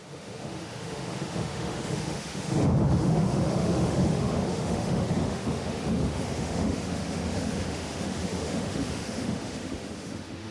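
Thunderstorm: steady hissing rain with low rumbling thunder, fading in from silence and swelling to a louder roll of thunder about two and a half seconds in.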